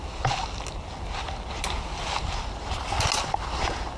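Scattered snaps, crackles and knocks of footsteps through undergrowth and leaf litter, a few sharp cracks with the loudest cluster a little after three seconds in.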